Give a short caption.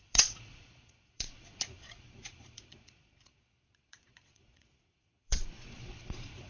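Sharp snaps and cracks of 3D-printed PLA plastic as the support and brim material is broken off a printed part by hand, with scratchy rubbing between the snaps. Half a dozen loud cracks come at irregular intervals.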